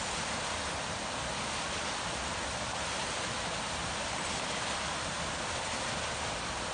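Water splashing and pouring off the paddles of a turning wooden watermill wheel: a steady rushing, with a few faint clicks.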